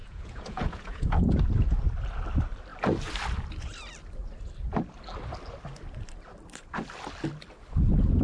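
Wind buffeting the microphone in gusts, strongest about a second in and again near the end, with a few sharp clicks and knocks in between.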